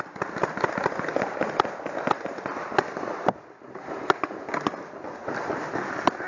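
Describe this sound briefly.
Paintball markers firing rapidly: a dense run of sharp pops and smacks as paintballs fly and strike around a wooden cable-spool bunker, with a few short lulls.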